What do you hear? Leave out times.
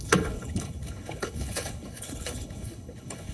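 Steady low rumble of a boat moving slowly at trolling speed, with a few scattered knocks and clatters.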